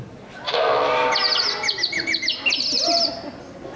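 A small bird twittering: a quick run of many high chirps lasting about two and a half seconds, with a voice underneath as it begins.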